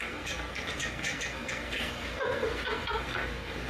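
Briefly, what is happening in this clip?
Mushrooms and vegetables frying in oil in a pan, with irregular crackles and pops over a light sizzle.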